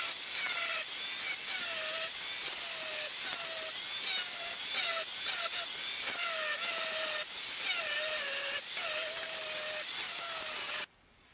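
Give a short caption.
Ryobi angle grinder grinding rust off a steel machete blade.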